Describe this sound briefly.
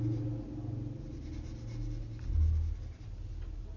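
Pencil strokes on paper: faint, intermittent scratching of sketch lines as a dog's mouth is drawn, over a low steady hum.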